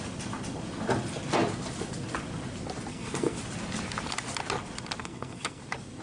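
Dry-erase marker scraping and tapping on a whiteboard as lines are drawn, heard as short squeaks and clicks over steady room noise. A louder stroke comes about one and a half seconds in and a quick run of clicks comes past four seconds.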